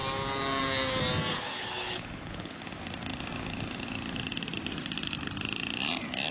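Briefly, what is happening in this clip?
Radio-controlled aerobatic model airplane's engine and propeller running at high revs, a loud continuous buzz whose pitch rises and falls as the plane throttles and manoeuvres.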